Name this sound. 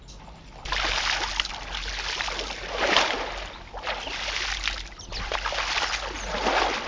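water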